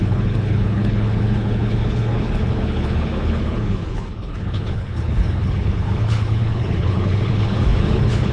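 Pickup truck driving on a wet road, its engine and road noise heard steadily from inside the cab. The noise dips briefly about three and a half seconds in, and faint clicks come every second or so.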